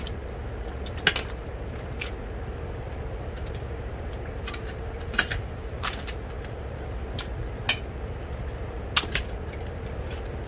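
Scattered light clicks and taps of a metal spatula against a stainless steel pot and basin, about ten in all, with wet mushrooms dropped into water, over a low steady hum.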